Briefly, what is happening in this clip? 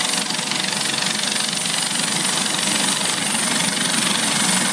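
Maryland State Police Eurocopter AS365 Dauphin twin-turbine helicopter running on the ground with its rotor turning: a steady high turbine whine over rotor noise.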